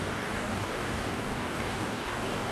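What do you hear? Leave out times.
Steady rain falling, an even hiss of many drops.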